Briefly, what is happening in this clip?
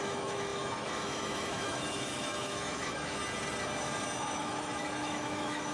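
CNC router spindle running with its cutter grinding into a rotating marble column under a water coolant spray: a steady grinding and hiss with a few constant whining tones.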